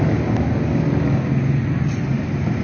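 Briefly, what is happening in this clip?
Steady road traffic noise.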